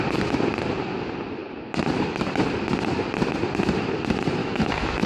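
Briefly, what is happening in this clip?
Aerial fireworks display.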